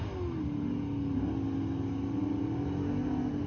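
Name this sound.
car engine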